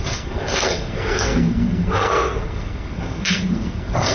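A man's sharp breaths, faint and short, about six puffs at irregular spacing, the effortful exhalations of someone working through repetitions of a floor bridge-and-reach exercise.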